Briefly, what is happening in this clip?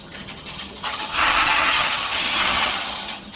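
Dry grain poured in several rushes, rattling down onto the floor of a glass tank.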